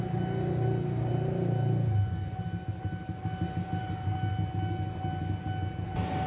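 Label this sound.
crossing alarm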